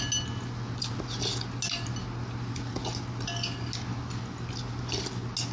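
Metal spoon clinking and scraping against a ceramic soup bowl: a series of sharp clinks, several of them ringing on briefly, among softer scrapes.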